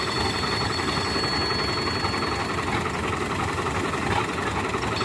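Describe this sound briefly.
Tractor engine running steadily.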